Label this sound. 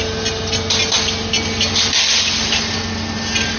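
roll forming machine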